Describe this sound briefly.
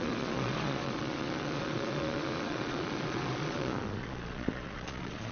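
Off-road 4x4 engines revving and labouring under load as they climb through mud and rocks, the pitch rising and falling with the throttle.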